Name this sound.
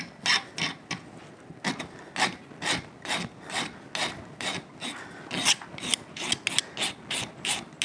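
file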